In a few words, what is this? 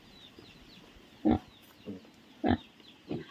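pig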